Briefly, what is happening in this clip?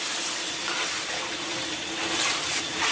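Cut peppers, onion and garlic sizzling loudly in a hot wok with pig intestines as a metal spatula stirs them.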